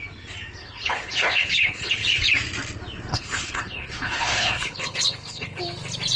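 Chickens clucking in many short, quick calls, busiest in the middle of the stretch.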